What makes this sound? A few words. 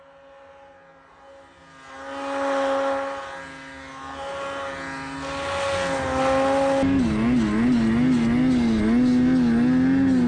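snowmobile engine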